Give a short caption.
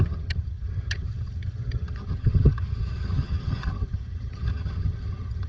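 Wind buffeting the camera microphone: a low, steady rumble under a hiss. Several short knocks and scrapes break through it.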